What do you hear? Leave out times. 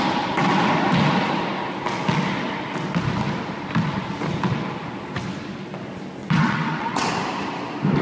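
Handball rally in an enclosed four-wall court: a rubber ball struck with gloved hands and hitting the walls and floor, a string of sharp, echoing smacks at irregular intervals.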